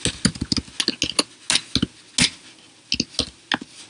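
Computer keyboard typing: a quick run of keystrokes, a short pause about two and a half seconds in, then a few more keystrokes.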